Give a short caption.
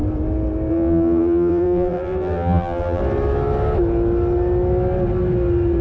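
Porsche's naturally aspirated 4.0-litre flat-six engine heard from inside the cabin under hard acceleration on track.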